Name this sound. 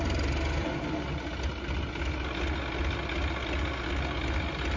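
tractor engine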